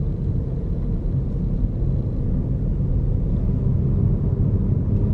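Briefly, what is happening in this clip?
A car driving on a paved road, heard from inside the cabin.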